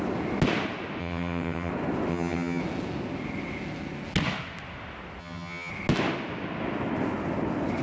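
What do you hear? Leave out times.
Aerial canister firework shells going off one after another from mortars.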